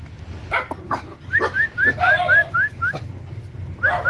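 Young Vietnamese native hunting dogs (chó săn ta) whimpering: quick runs of short, high squeaks that rise in pitch, about seven a second. One run comes midway and another starts near the end.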